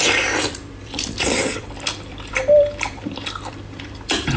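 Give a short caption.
Close-up biting and chewing of a whole cooked octopus, bitten at the head: wet mouth sounds broken by scattered sharp clicks.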